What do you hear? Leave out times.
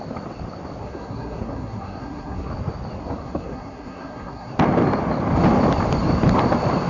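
Merapi's glowing lava-dome rockfall tumbling down the flank with a rumbling roar full of crackles and pops.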